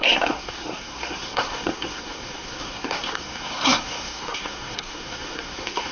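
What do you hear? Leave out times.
Kittens playing on a ceramic tile floor: scattered, irregular clicks and taps of paws, claws and a wand toy and balls knocking on the tiles.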